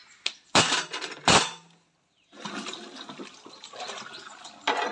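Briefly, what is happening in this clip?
Drained rice poured from a perforated aluminium colander into a large pot of boiling biryani gravy, splashing and sizzling.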